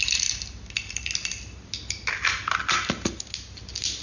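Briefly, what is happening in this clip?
Small plastic craft container opened and tiny green plastic beads shaken out of it into clear slime in a glass dish.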